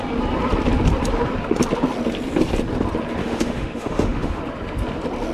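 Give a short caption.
Mountain bike rolling fast down a dry dirt and gravel trail: continuous tyre rumble over packed dirt with a steady hum underneath. The bike rattles, and a few sharp knocks come from bumps.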